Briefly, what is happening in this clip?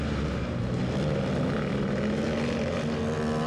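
Several racing quads with engines over 450 cc running hard around a dirt track. Their engine notes keep rising and falling as the riders accelerate and back off.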